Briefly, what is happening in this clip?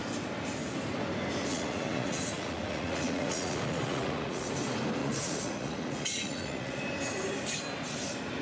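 Double-stack container well cars of a freight train rolling past: a steady rumble and rattle of steel wheels on rail, with repeated clicks as the wheels cross rail joints.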